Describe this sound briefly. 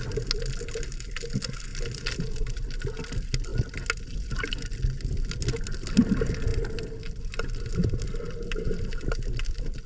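Water sloshing and bubbling with scattered knocks, a dull steady wash.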